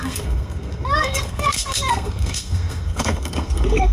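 Bang snaps (snap-pop fireworks) cracking on concrete as they are thrown down or stepped on: several sharp pops spread across a few seconds. A short high-pitched cry is heard about a second in.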